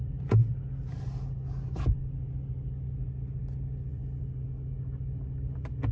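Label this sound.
car interior switches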